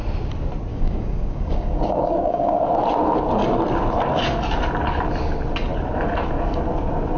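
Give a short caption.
Skateboard wheels rolling on a hard floor as puppies climb on and push the board, with scattered clicks and knocks.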